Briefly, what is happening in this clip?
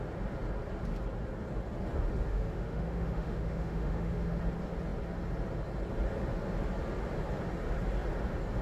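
Steady road and engine noise of a car driving on a paved road, heard from inside the cabin.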